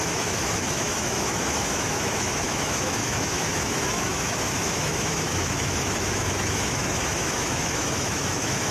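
Heavy tropical downpour: a steady rush of rain falling on the street and pouring off an awning, making plenty of racket.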